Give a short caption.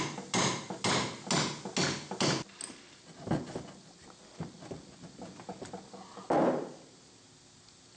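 Hammer tapping on the steel parts of a machinist vise to work the nut and jaw free.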